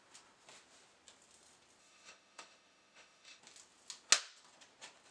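A blade cutting through packing tape along the seam of a cardboard box, with scattered light scratches and clicks and one much louder sharp click about four seconds in.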